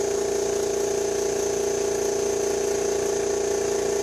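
Steady, loud electric-motor hum from the pneumatic window-control rig as it runs its fully-open test, holding one even pitch throughout.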